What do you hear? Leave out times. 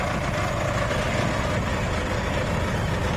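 JCB 3DX backhoe loader's diesel engine working under load as the front bucket is driven into a soil heap, louder at higher revs.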